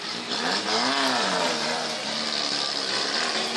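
Off-road 4x4's engine revving hard as it climbs out of a muddy river up a rocky bank, rising and falling in pitch about half a second in, then pulling steadily.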